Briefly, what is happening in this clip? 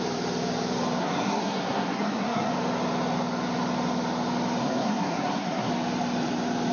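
Light aircraft's engine and propeller running at steady cruise in flight, heard from inside the cabin: an even drone with a steady low hum and no change in pitch.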